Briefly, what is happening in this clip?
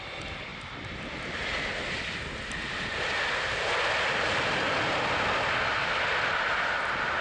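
Boeing 777-300ER's GE90-115B turbofan engines running as the airliner rolls out just after touchdown, spoilers raised.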